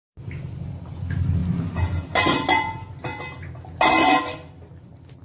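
A metal utensil clattering and scraping in a cooking pan: two short loud strokes about two seconds in, then a longer scrape about three and a half seconds in.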